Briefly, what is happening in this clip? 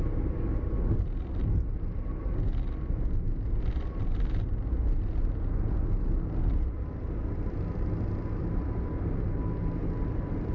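Road noise inside a moving car on the freeway: a steady low rumble from the tyres and engine.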